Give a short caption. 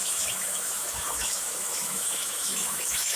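Water running steadily from a single-lever mixer tap into a Twyford Portman ceramic wash basin, splashing over a hand held under the stream.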